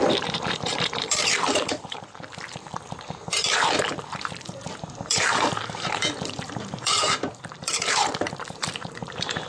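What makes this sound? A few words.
spatula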